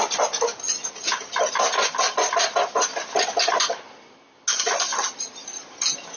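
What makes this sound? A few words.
whisk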